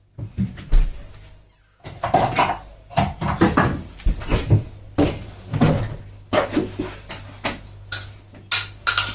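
Irregular clatter and knocks of kitchenware being handled, with a steady low hum underneath. There are a couple of ringing clinks near the end.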